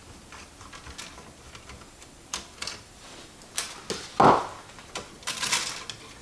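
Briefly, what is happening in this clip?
Small clicks and rattles of hand work on a cassette deck's tape mechanism: a screwdriver on its screws and fingers handling plastic and metal parts as a small circuit board is worked loose.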